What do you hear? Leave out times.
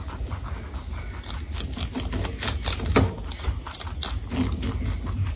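Two baby rabbits chewing and tearing cabbage leaves: quiet, rapid crunching and tearing clicks that come and go in short spells.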